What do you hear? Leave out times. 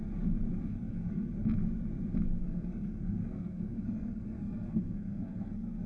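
Railroad speeder's small engine running steadily as the motorcar rolls slowly along the rails.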